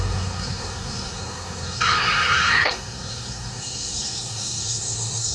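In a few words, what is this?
packet radio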